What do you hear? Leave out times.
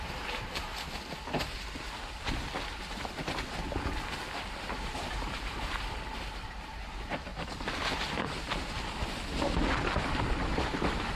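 Mountain bike tyres rolling over dry fallen leaves and dirt, with wind buffeting the microphone as the bikes move.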